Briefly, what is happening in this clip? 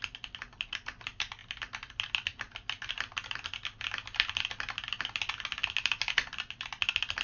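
Fast, continuous typing on a DZ60 60% keyboard in an acrylic Tofu case with a polycarbonate plate, H1 switches lubed with 205g0, and GMK keycaps.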